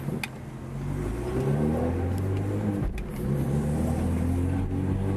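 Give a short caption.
BMW 335i's turbocharged straight-six, with a 335is exhaust and aftermarket AA downpipes, heard from inside the cabin under hard acceleration.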